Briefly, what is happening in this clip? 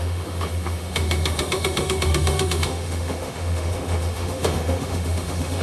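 Excavator-mounted hydraulic breaker hammering rock in rapid, evenly spaced blows. It comes in two bursts.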